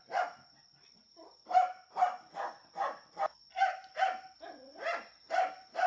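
A dog barking repeatedly, about two barks a second, with a pause of about a second shortly after the start.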